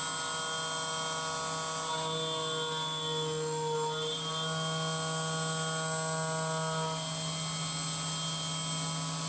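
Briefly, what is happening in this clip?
Syil X7 CNC milling machine's spindle running an end mill through aluminium under flood coolant: a steady machine whine with several pitched tones that shift as the cut changes.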